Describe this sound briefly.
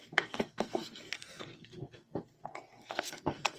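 A duct-taped plastic power strip handled right at the microphone: irregular crinkling and rustling of the tape with small clicks and knocks of the plastic.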